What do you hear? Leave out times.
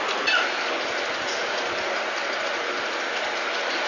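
Grooming shears snipping through a poodle's curly coat: a run of small, quick snips.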